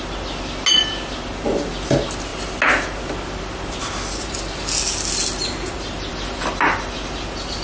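Spice jars and their wooden lids being handled and set down on a bamboo cutting board: four sharp knocks, the first with a brief glassy ring, the loudest about two and a half seconds in.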